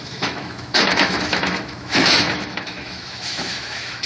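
A glass balcony railing panel being set down into its metal railing: a sharp knock and scrape about a second in, then a second, louder scrape a little after two seconds, over a faint low hum.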